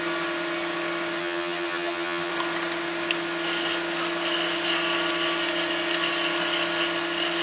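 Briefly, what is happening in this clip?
Hand drill running in a bucket of glaze, stirring it.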